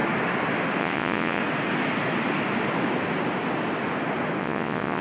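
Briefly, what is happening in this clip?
Small ocean waves breaking and washing up a sandy beach.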